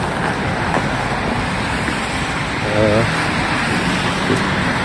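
Steady rushing street noise of wind and traffic on a slushy road, with a brief wavering tone about three seconds in.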